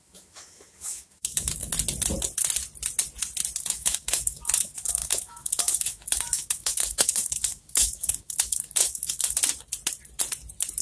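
Wood fire of split logs crackling and popping irregularly, starting about one and a half seconds in, with one louder pop near the end.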